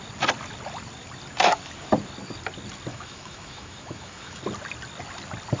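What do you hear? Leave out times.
Kayak being paddled: faint water splashes and drips from the paddle, with scattered small clicks and knocks at uneven intervals, a few of them louder.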